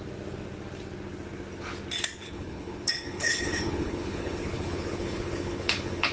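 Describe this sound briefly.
Metal lathe cutting steel.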